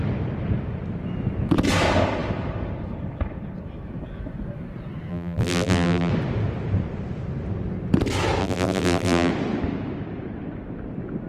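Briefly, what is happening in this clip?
Aerial firework shells bursting in the sky.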